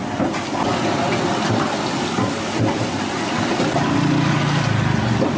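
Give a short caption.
Steady hiss of a busy cooking kitchen, with scattered sharp clinks of metal utensils.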